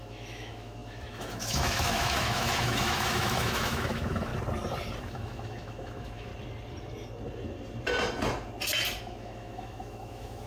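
Boiling water and chestnuts poured from a pot into a stainless-steel colander in a metal sink: a rush of pouring water about two seconds in that tapers off, then three quick clanks of the pot near the end.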